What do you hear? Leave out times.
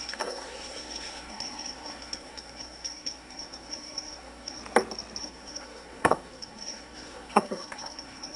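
Kittens playing: irregular taps, knocks and scrabbles of paws and claws on a hard floor as they leap and pounce at a wand toy.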